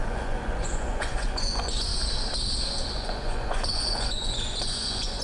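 Basketball dribbled on a hardwood gym floor, several bounces, with high-pitched sneaker squeaks on the floor from about one and a half seconds in.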